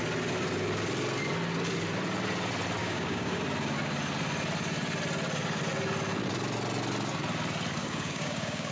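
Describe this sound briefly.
Mini bike's small single-cylinder engine running, its pitch shifting as it is ridden.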